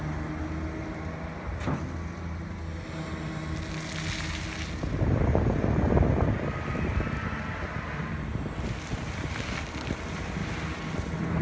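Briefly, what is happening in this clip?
Heavy construction machinery's diesel engines running under load, with a steady low engine note that changes abruptly several times.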